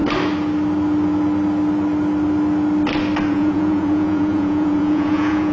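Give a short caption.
Industrial lockstitch sewing machine for moccasins: a steady motor hum with a few single clicks.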